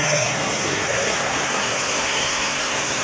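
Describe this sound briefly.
Racing Vespa's two-stroke engine running hard on a roller dyno during a power run.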